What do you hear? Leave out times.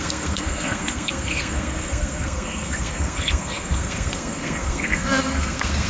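Insects buzzing and droning steadily in the waterside grass, with a constant high whine and a few short scattered chirps.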